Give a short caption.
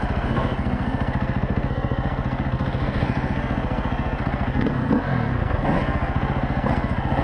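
Dirt bike engine idling steadily close to the microphone.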